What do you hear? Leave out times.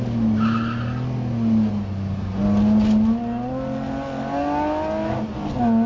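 BMW E30 rally car's engine heard from inside the cockpit at full stage pace, revving up and dropping sharply in pitch at each of several upshifts.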